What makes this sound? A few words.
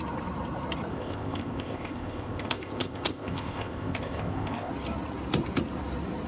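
ladle and pot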